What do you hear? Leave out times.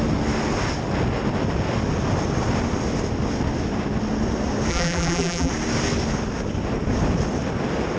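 Sherco SE-R 300 two-stroke single-cylinder enduro motorcycle engine under way, its pitch rising and falling again and again as the throttle opens and closes, with wind noise on the microphone.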